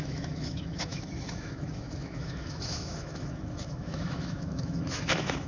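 Steady low rumble of wind on the microphone, with a few faint crunching footsteps in snow.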